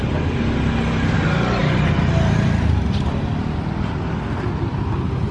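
Street traffic: a motor vehicle's engine running close by, a low steady rumble that eases slightly after about three seconds.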